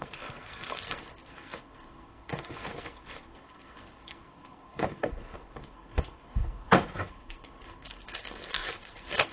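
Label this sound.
plastic wrapper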